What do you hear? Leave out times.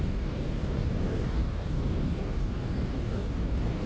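Steady rushing noise of fast-flowing river current mixed with wind buffeting the microphone, heaviest in the low end and unchanging throughout.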